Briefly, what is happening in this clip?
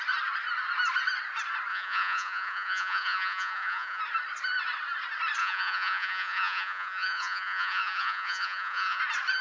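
A large flock of greater white-fronted geese calling as they come in to roost.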